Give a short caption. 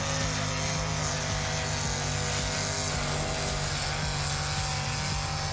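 Modified pulling tractor's engine running hard at a steady pitch under load as it drags a weighted pulling sled along a dirt track.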